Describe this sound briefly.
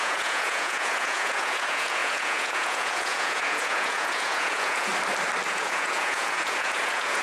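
A congregation applauding.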